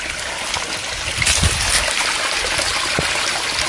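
A small woodland stream running, with water pouring from a rusty pipe into a shallow pool; a couple of brief knocks come around the middle.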